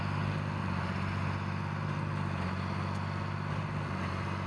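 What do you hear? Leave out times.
John Deere 8410 tractor's six-cylinder diesel engine running steadily under load as it pulls a New Holland BB9080 big square baler baling corn stalks, with the baler's machinery working alongside.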